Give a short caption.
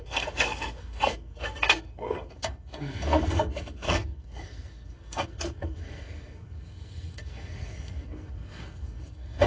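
Irregular metal clinks and scraping as a bolt and nut are worked in by hand on a van's transmission support crossmember.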